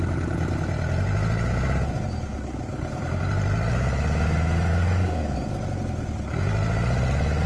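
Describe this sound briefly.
Engine of a loaded cab-over light truck revving hard in three long surges, easing off in between, as it strains to pull itself out of soft mud.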